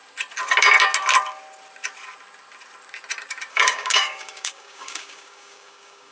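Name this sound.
marking tools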